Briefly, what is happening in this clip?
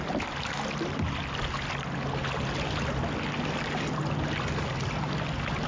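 Kayak moving on a slow river: water sloshing along the hull and small paddle splashes.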